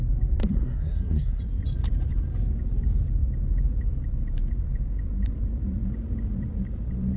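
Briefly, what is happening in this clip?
Low, steady rumble of a car on the move: road and engine noise, with scattered faint clicks.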